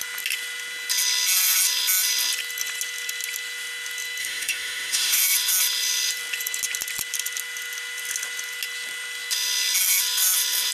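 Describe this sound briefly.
Vertical milling machine with an end mill cutting a cylindrical roller held in a rotary attachment.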